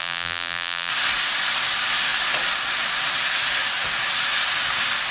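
Dried sweet potato stems sizzling steadily in hot oil in a nonstick wok as they are stir-fried with wooden chopsticks.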